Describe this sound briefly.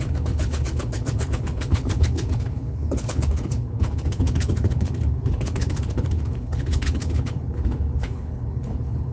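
Crumpled aluminium foil dabbed rapidly and repeatedly on a painted canvas, a fast run of crinkly taps that stops briefly a few times. A steady low hum runs underneath.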